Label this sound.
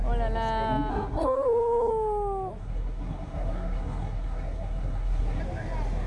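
voice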